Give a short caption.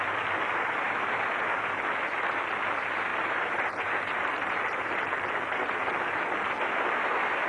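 Studio audience applauding steadily, dull and muffled as on an old TV recording.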